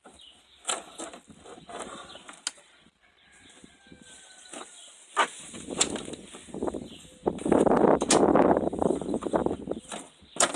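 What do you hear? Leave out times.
The fiberglass body of an old AMF electric golf cart is tipped up off its frame, giving irregular knocks, rattles and scrapes.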